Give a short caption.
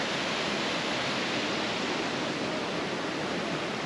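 Waterfall: a loud, steady rush of falling water that does not rise or fall.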